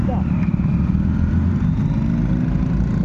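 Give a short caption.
Motorcycle engine running steadily at speed, with heavy wind rush and indistinct voices mixed in.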